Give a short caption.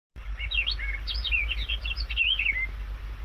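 Recorded tit birdsong played as the nature-sound alarm of a wake-up light.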